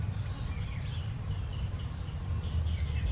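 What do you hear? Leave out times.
A steady low rumble, like wind on the microphone, under many short, high chirps of birds calling.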